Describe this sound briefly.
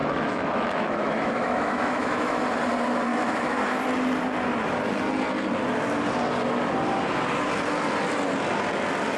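A pack of WISSOTA Street Stock race cars running at racing speed, their V8 engines making a loud, continuous drone. It swells and fades several times as cars pass close by.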